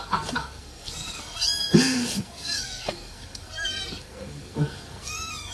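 Several young kittens mewing over and over, short high-pitched cries that rise and fall, often overlapping. A lower, louder sound comes about two seconds in.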